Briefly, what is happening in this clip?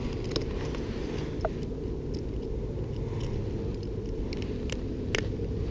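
Steady low rumble of wind buffeting the microphone, with a few small sharp clicks and taps from the metal pliers and handling while a hook is worked out of a bass's mouth.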